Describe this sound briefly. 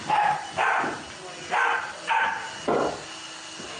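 A dog barking in three bouts of short, sharp barks.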